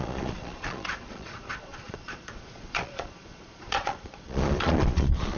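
Plastic spring clamp being handled, giving a few light clicks, then a cluster of dull knocks and rubbing as it is set onto the glued pine boards on a wooden table, about four and a half seconds in.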